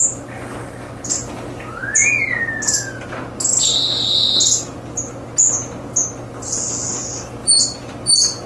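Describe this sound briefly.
A mixed aviary flock of small estrildid finches calling.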